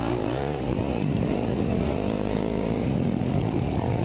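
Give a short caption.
Dirt bike engine heard on board at race pace, revving up and dropping back again and again as the throttle is worked.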